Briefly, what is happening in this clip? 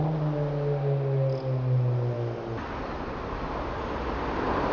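Cars accelerating past on a city street, their engines revving with pitch climbing, dropping at a gear change and climbing again.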